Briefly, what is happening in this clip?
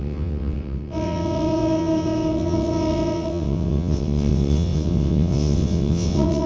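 Diesel locomotive horn sounding three blasts over the train's running rumble.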